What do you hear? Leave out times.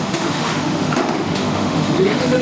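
Steady sizzle of food frying on a kitchen stove, with a few sharp metallic clinks and faint voices in the background.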